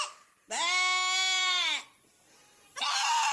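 A young goat bleating loudly three times: a wavering bleat, then a long steady one, then another wavering bleat near the end.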